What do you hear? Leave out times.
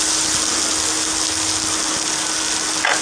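Acid fizzing on a rock where drops from a glass dropper foam on its surface: a faint, steady hiss of bursting bubbles that slowly weakens. The effervescence is the sign that the rock contains carbonate. A few small clicks.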